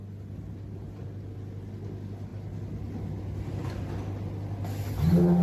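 Washing-powder packing machine's weigher running, with a steady electric hum from its feeders as powder pours into the weigh hoppers, slowly growing louder. About five seconds in, a much louder hum with a clear pitch sets in.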